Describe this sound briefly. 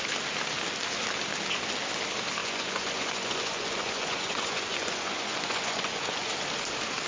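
Steady rain: an even hiss dense with small raindrop ticks.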